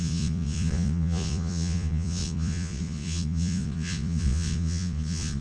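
A small boat's motor running steadily at trolling speed, a low hum, with a higher hiss that pulses about three times a second.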